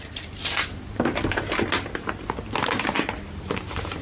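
Rummaging in a plastic storage box: a scatter of light clicks and knocks mixed with the rustle and crinkle of packets being handled, busiest in the middle.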